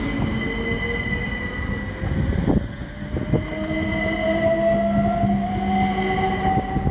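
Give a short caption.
Class 377 Electrostar electric multiple unit pulling away from the platform, its traction motors giving a whine that rises steadily in pitch as it accelerates.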